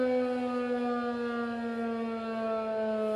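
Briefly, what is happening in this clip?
Federal Signal 2001-SRNB outdoor warning siren sounding the attack signal.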